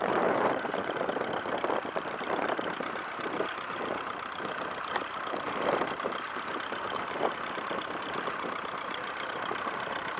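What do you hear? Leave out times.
Grey Ferguson tractor engine running steadily while pulling a plough through the soil.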